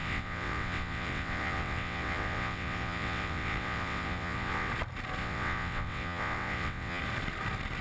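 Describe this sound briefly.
Cigarette 27 Squadron offshore powerboat running at speed: the steady drone of its 540 cubic-inch V8 mixed with rushing spray off the hull and wind on the microphone.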